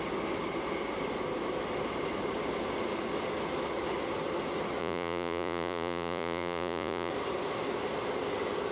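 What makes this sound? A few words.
diesel locomotive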